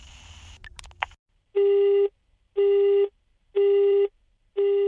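Telephone busy tone: a steady beep that repeats about once a second, half a second on and half a second off, four times. Before it there is a faint line hiss broken by a couple of clicks.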